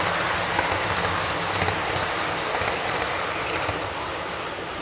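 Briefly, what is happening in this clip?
HO-scale model passenger train rolling past on the track.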